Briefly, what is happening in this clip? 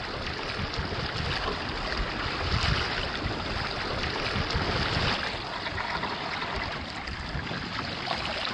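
Water rushing and splashing along the hull of a Hobie sailing kayak under way through choppy water, with gusts of wind buffeting the microphone.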